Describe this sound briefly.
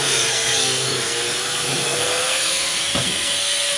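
Corded angle grinder with a wire wheel scrubbing paint, rust and dirt off a steel corn head part, its motor running steadily under load.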